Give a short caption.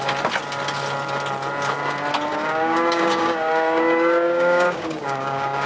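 Mk2 Volkswagen Jetta rally car's engine heard from inside the cabin, pulling hard on a gravel stage.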